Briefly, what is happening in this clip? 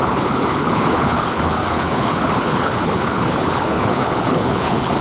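Heavy loaded lorries creeping past in a slow line of traffic: steady diesel engine and road noise, with horn toots.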